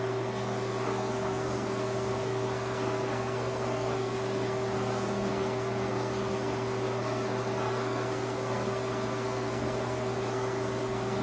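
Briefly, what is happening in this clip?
Steady machinery hum with several constant pitches over an even hiss, unchanging throughout.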